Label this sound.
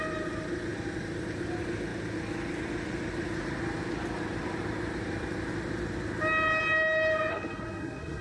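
train horn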